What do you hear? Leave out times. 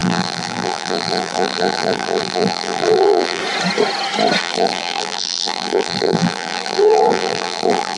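Outdoor wildlife sound with no voice: scattered small clicks and rustles over a faint steady hum.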